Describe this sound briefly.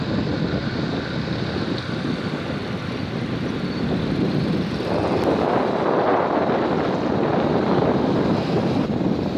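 Road and wind noise of a vehicle driving along a city road, heard from on board.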